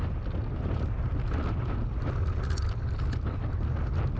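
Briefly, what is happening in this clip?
Wind buffeting the camera microphone, a steady low rumble, while a mountain bike rides fast down a dirt forest trail, with frequent short knocks and rattles from the bike jolting over bumps.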